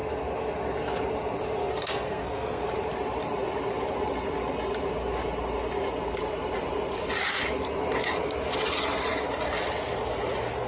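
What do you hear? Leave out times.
Lionel O gauge model trains and Carrera Go Plus 1/43 scale slot cars running together: a steady scraping, rumbling clatter of wheels on track and small electric motors, with a few sharp clicks.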